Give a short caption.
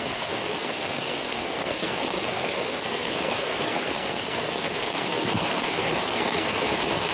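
Heavy rain falling steadily, splashing into puddles and standing floodwater and running off roof edges.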